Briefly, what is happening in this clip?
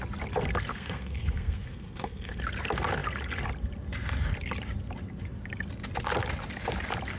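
Dry sand-cement block crumbled by hand over a tub of water: gritty crunching as it breaks, with sand and small lumps trickling and splashing into the water in uneven spurts.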